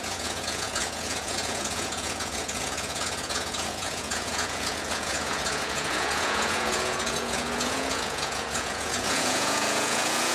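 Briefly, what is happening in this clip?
Plymouth Duster drag car's engine idling, heard from inside the cabin.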